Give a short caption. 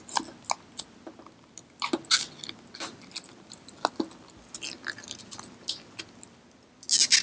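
Sprayed-on Plasti Dip rubber coating being peeled and stretched off by hand: faint, irregular sticky crackling and crinkling as the film pulls away and tears.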